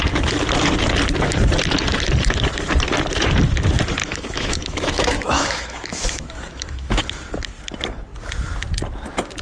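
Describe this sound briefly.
Mountain bike rolling over loose railway ballast stones: tyres crunching on the gravel and the bike rattling continuously.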